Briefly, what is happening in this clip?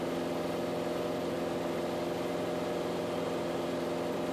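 Mooney M20J's four-cylinder Lycoming IO-360 engine and propeller droning steadily in cruise flight, heard from inside the cabin.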